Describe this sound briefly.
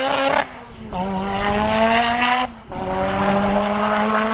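Race car engine accelerating hard, its pitch climbing in each gear.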